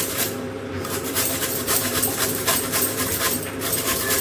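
White radish being grated on a flat stainless-steel hand grater: a quick, even run of rasping strokes as the radish is pushed over the blades.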